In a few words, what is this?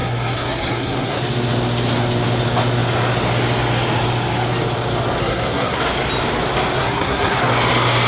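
garage door opener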